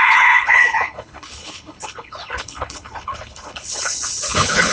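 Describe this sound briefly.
A backyard flock of Rhode Island Red and White Leghorn chickens clucking throughout.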